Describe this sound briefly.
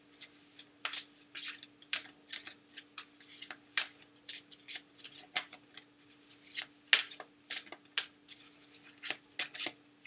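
A deck of oracle cards being shuffled by hand.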